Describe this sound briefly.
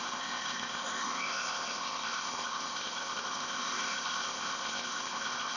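Tesla Model 3 front drive unit's induction motor spinning on the bench under inverter control.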